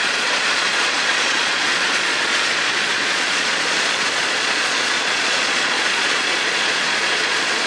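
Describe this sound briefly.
Florida East Coast Railway freight train's hopper cars rolling past: a steady, loud hiss of steel wheels on rail, with a few faint high tones over it.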